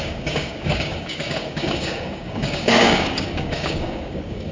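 Small taps and rustles of a player's clothing and gear close to the microphone, with one sharp knock about three seconds in.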